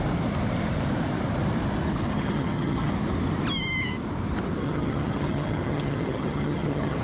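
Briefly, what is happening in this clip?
Steady rush of river water pouring over rapids.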